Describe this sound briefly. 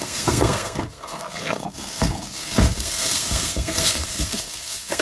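Plastic packaging crinkling and a cardboard box rustling as a battery charger and its clamp leads are unpacked by hand, with scattered sharp knocks and clicks of the clamps and the charger being handled.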